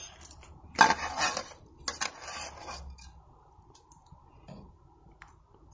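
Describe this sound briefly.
Metal utensils, a skimmer and a bowl, clinking and scraping against a kazan cooking pot in about a dozen separate short clatters.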